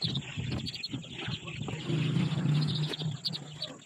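Young chicks peeping, many short high calls overlapping. About two seconds in, a low steady hum lasts about a second.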